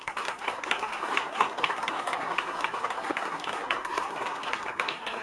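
Audience applauding: many hands clapping at once, a dense, even patter that starts a moment after the beginning and holds steady.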